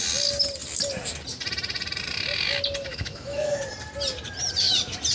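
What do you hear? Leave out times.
A colony of baya weavers chattering and chirping, the dense high-pitched chorus swelling and fading in long stretches. Beneath it, a lower, short call repeats in small groups throughout.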